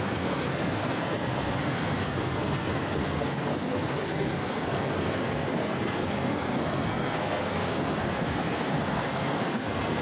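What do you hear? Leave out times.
CSX autorack freight train rolling past: a loud, steady noise of steel wheels running on the rails as the cars go by.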